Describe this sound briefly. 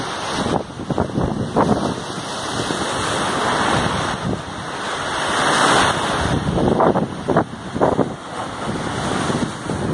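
Surf breaking and washing over rocks at the shore, with strong wind buffeting the microphone in irregular gusts.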